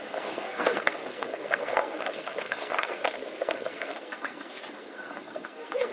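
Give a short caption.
Yellow liquid boiling hard in a black iron wok, a dense, irregular crackle of bursting bubbles.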